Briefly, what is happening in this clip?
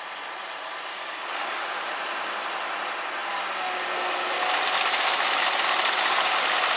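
Excavator-driven Dragflow slurry pump starting up.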